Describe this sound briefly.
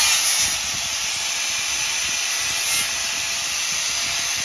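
Heavy electric drill running under load, boring bolt holes through the vehicle's steel chassis frame for the bumper's size 16 mounting bolts: a steady grinding noise with a thin high motor whine.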